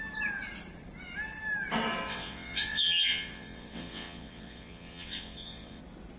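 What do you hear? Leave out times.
Several wild birds calling over a steady high insect drone, like cicadas or crickets.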